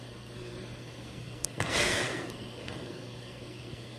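A woman's single audible breath, about half a second long, halfway through, just after a small mouth click. A low steady hum runs underneath.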